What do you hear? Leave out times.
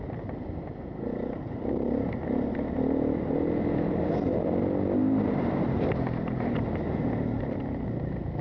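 Helmet-camera audio of a mountain bike descending fast on a dirt and gravel trail: wind rushing over the microphone that swells and fades, with tyres crunching on gravel and the bike clattering over rocks and roots.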